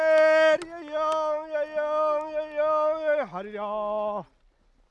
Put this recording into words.
Leh - Ladak - Inde, Les semences ; fin de journée, un agriculteur, son fils et un attelage... est-ce un chant des semences ? Fostex FR2 + AudioTechnica AT825